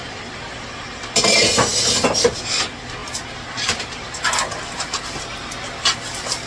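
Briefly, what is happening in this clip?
Kitchen handling noises.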